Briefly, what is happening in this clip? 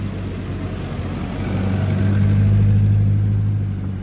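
A Toyota Land Cruiser Prado four-wheel drive driving along beach sand past the microphone.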